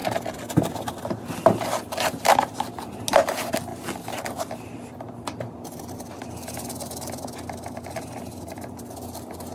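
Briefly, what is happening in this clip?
Paintbrush dry-brushing and dabbing paint on a surface: faint scratching strokes.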